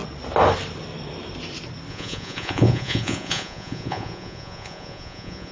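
Small knocks and clicks of a soldering iron and a circuit board being handled on a workbench: one sharper knock about half a second in, then a few lighter taps around two and a half to three and a half seconds in.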